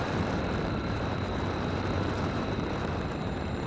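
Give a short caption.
A few handling clicks and knocks.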